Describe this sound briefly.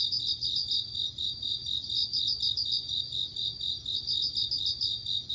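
Crickets chirping in a continuous high-pitched chorus.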